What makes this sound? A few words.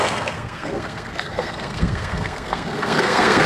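water splashing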